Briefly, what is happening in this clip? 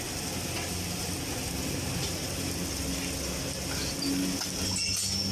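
Steady sizzling of food frying on a flat-top griddle, with a few light clinks of utensils.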